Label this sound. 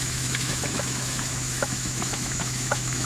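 dog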